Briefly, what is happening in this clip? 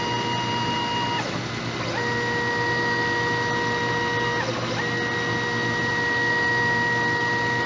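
X-Y axis drive motors of an ACE KISS 102 selective soldering machine moving the solder pot along its rails.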